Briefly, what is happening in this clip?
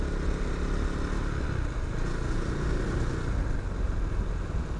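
Motorcycle engine running steadily as the bike is ridden along a road, its pitch rising and falling several times as it speeds up and changes gear, over a constant rush of wind noise.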